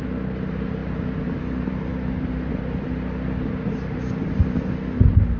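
1941 Emerson 16-inch table fan with aluminum blades running: a steady motor hum over the rush of moving air. A few low thumps come near the end.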